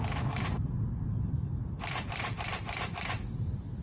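Camera shutter clicks in quick bursts: two clicks near the start, then a rapid run of five about two seconds in. A low rumble fades underneath.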